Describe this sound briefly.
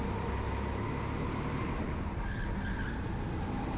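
Rental go-kart driven hard on an indoor track, heard from on board.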